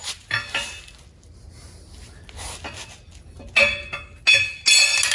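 Sharp metal-on-metal knocks with a ringing edge: a few faint ones at first, then a run of louder ones from about three and a half seconds in. A long crowbar, reached through the Dana 60 axle tube, is being struck to knock out the inner carrier bearing seal.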